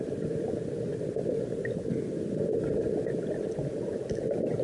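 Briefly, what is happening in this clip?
Water and bubbles heard through a submerged camera, muffled and low.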